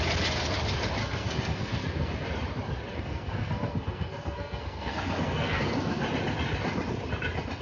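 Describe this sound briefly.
A pair of Alco-design diesel locomotives, a WDG 3A and a WDM 3A, hauling an express past at speed.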